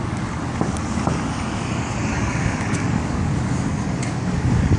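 Distant aerial fireworks: a few sharp pops, two about a second in and more near the end, over a steady outdoor rumble.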